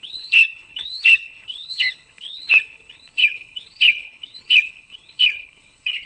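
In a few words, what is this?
eagle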